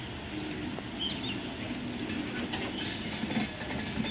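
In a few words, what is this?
train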